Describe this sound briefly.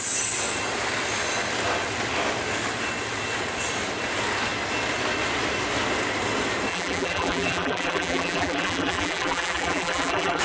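Double-stack intermodal freight train's steel wheels rolling past on the rails, a steady rumble and clatter of passing well cars.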